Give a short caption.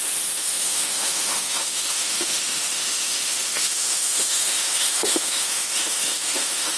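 Egg-topped tomato slices sizzling steadily in oil in a blackened metal frying pan.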